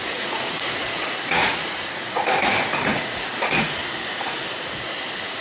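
Sharp knocks and clatters from a toddler's four-wheeled ride-on bike bumping over a hardwood floor, a handful of them through the middle seconds, over a steady hiss.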